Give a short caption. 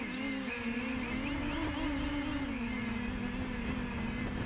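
Versacopter 280 quadcopter's brushless motors and propellers whining close to the onboard camera.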